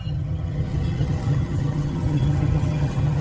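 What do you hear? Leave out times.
BNSF freight train's diesel locomotive sounding its air horn for the grade crossing in the standard pattern: long, long, short, long.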